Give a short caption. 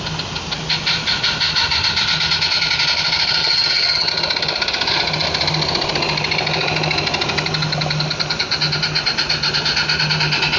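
Roundhouse Jack 0-4-0 live-steam garden-railway locomotive chuffing in a fast, even rhythm as it runs past hauling a train of sand wagons.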